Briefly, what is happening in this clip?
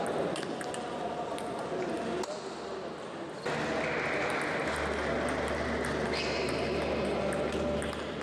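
Table tennis balls clicking off paddles and tables in rallies, many sharp clicks throughout, over the chatter of voices in a large sports hall.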